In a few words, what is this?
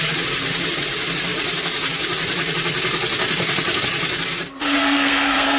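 wood lathe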